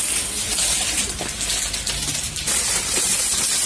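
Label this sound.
rustling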